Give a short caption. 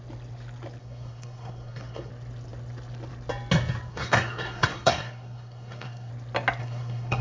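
Chicken and potato cubes sizzling in a frying pan while a wooden spatula stirs them.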